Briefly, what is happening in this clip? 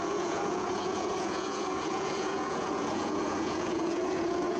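Short-track stock cars racing around the oval, their engines running loudly and steadily together.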